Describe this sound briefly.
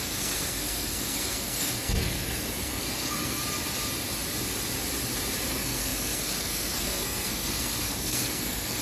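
Laser cutting machine cutting titanium sheet: a steady hiss from the cutting head as the assist gas blows through the cut.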